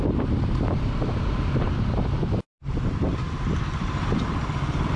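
Motorbike engine running steadily while riding, heard from the rider's seat with wind noise on the microphone. The sound drops out completely for a split second about two and a half seconds in.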